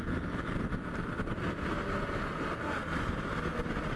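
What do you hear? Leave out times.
Motorcycle cruising steadily at about 45–50 km/h: a constant engine drone mixed with heavy wind rumble on the rider's microphone.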